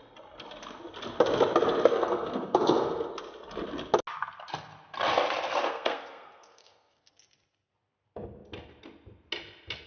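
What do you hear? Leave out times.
Marbles rolling down wooden marble-run tracks, rattling along the wavy grooves and clacking against the wood and each other. The rolling comes in several runs separated by short gaps.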